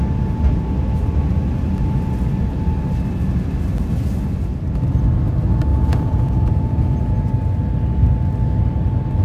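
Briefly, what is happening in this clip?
Airbus A350-900's Rolls-Royce Trent XWB engines spooling up to takeoff thrust, heard from inside the cabin.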